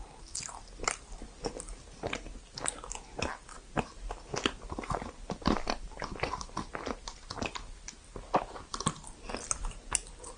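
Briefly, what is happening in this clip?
Close-miked eating of desserts: bites and chewing with many small crisp crunches.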